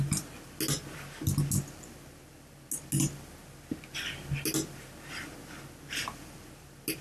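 Scattered clicks of a computer mouse and keyboard: about half a dozen sharp clicks at irregular intervals, with fainter softer taps between them.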